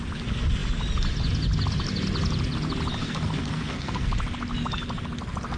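Creek water gurgling, with a quick patter of small splashes.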